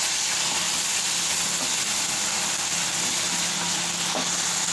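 Chopped onions, tomatoes and green chillies sizzling steadily in oil in an iron kadhai on a low flame while being stirred with a wooden spatula.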